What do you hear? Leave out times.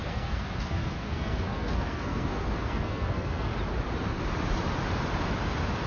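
Steady wash of sea surf on the beach, with wind rumbling on the microphone.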